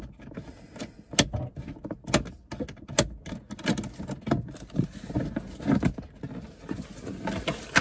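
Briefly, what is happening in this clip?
A small screwdriver working Torx screws out of a plastic footwell trim panel.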